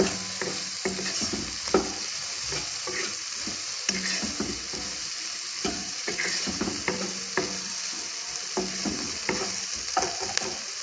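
Chicken pieces and diced green capsicum sizzling in oil in a wok while a spatula stirs and tosses them, with frequent irregular clicks and scrapes of the spatula against the pan over a steady frying hiss.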